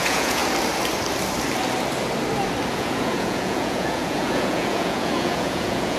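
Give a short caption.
Steady, even noise of a crowded hall, with indistinct voices mixed in.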